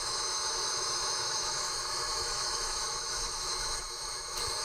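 Steady rushing hiss of air flowing into a pressurised Mark VIIIc pressure suit and helmet, with a short click near the end.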